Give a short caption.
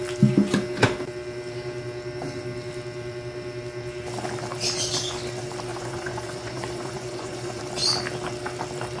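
Vegetable and chicken broth boiling in a large wok.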